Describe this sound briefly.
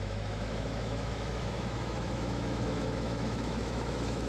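2001 CAT 432D backhoe loader's diesel engine running steadily as the machine drives about.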